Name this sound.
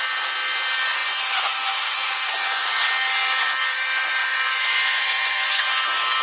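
pressure washer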